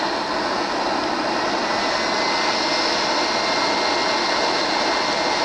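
Hot air rework station blowing a steady hiss of hot air onto the laptop's BIOS chip to melt its solder and lift it off the board. A faint high steady tone comes in about one and a half seconds in.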